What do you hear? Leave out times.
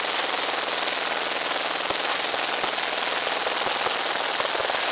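Small engine driving a rebar bending machine, running steadily and loudly, with a few sharp knocks of steel bars being bent and handled.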